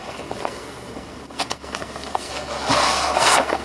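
A VHS cassette being handled and slid out of its cardboard sleeve: a few light clicks, then a scraping rustle about three seconds in as the tape comes out.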